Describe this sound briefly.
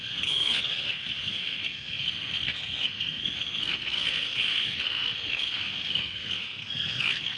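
Common and Arctic terns calling in a colony.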